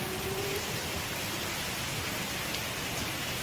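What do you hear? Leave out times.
Heavy monsoon rain pouring steadily onto the ground.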